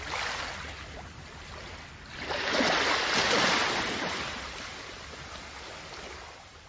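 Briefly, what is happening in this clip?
Ocean waves washing in and drawing back in slow swells.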